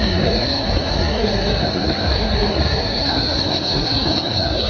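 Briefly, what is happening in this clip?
A long multi-section low-floor tram passing close by on a street track.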